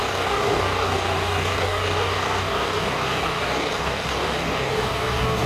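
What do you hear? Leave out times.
Engine of a 1920 Ford Model T fire truck, a four-cylinder side-valve, running steadily at low speed as the truck drives off slowly.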